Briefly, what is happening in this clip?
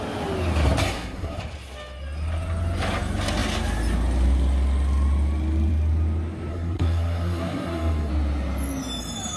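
LNG Peterbilt 320 automated side-loader garbage truck at work: the engine revs up and down again and again as the hydraulic arm lifts and dumps recycling bins, with clunks from the bins and arm.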